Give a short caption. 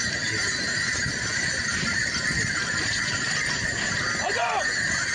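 A troupe of Arab-Barb horses moving in line, hooves on sand under a steady crowd-and-wind hubbub.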